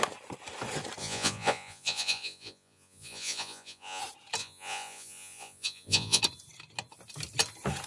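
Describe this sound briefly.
Metal tools and parts clinking and scraping, irregular sharp taps, a few of them ringing briefly.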